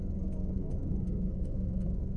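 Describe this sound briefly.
A car's engine idling at a traffic light, heard from inside the cabin as a steady low rumble, with cross traffic passing.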